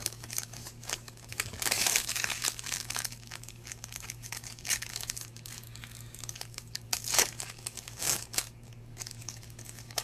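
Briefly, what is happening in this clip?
Foil wrappers of 2015 Panini Prizm football card packs crinkling and tearing as the packs are ripped open and the cards handled, in irregular bursts of rustling with sharp crackles.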